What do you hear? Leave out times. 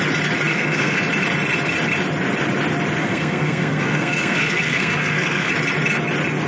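Car ferry's engines running steadily under way, a constant low drone with a mid-pitched hum on top, heard from the open stern deck together with the rush of the churned wake.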